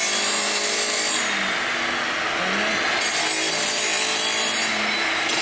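Milwaukee abrasive chop saw running, its abrasive wheel grinding through a metal bar. A steady motor whine runs underneath, and the high hiss of the cut comes and goes three times as the wheel is pressed into the metal and eased back.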